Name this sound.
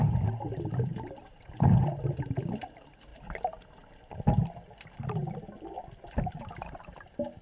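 water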